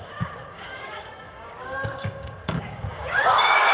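Volleyball rally in an arena hall: light ball contacts, then one sharp smack of the ball off a block a little under three seconds in. The crowd erupts in loud cheering straight after.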